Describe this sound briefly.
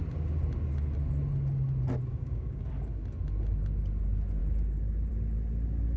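Ford Capri 1.6S's four-cylinder engine heard from inside the cabin while driving: its note climbs, drops back, and climbs again several times over a steady low rumble.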